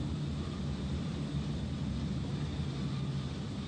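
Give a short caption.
Steady drone and hiss of construction machinery running inside a rock tunnel, a low hum with a faint high whine above it, holding level without change.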